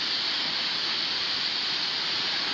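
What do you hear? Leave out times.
River water rushing.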